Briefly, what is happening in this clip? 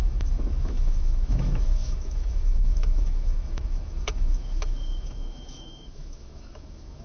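A vehicle's engine and road rumble heard from inside the cabin as it rolls slowly, with a few small rattling clicks.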